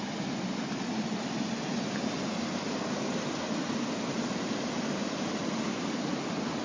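Small waterfall and the rocky stream below it, water rushing steadily with an even, unbroken hiss.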